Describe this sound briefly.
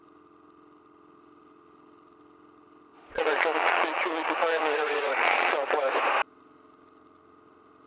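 Steady drone of a single-engine propeller plane's engine in a climb, heard through the headset intercom. Bursts of speech sit on top of it, including a radio transmission that starts and stops sharply.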